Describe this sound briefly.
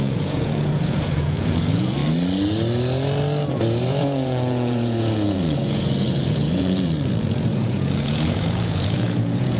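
Several six-cylinder demolition derby car engines revving up and dropping back again and again as the cars back up and ram one another, with a few short collision impacts.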